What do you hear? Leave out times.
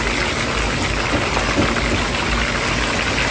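Batter-coated chicken thigh pieces deep-frying in a wok of hot oil: a dense, steady sizzle and bubbling.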